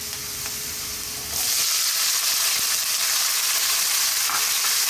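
Garlic and ginger frying quietly in hot oil in a wok, then a sudden loud sizzle about one and a half seconds in as drained, still-wet frozen mixed vegetables are ladled into the oil; the sizzle then carries on steady as the water cooks off.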